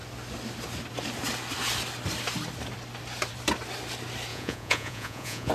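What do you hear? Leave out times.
Steady low hum inside a stopped electric commuter train car.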